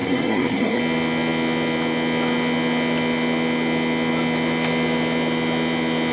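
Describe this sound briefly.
Boeing 737-800's CFM56-7B jet engines heard from inside the cabin while climbing out after takeoff: a loud, steady drone with several held tones over an even rush of air.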